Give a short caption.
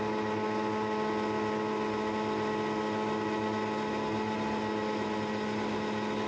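Electric mixer grinder running steadily as it blends a milk-and-banana smoothie in its plastic jar.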